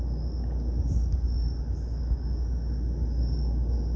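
Steady background noise during a pause in speech: a low hum with a faint, continuous high-pitched tone.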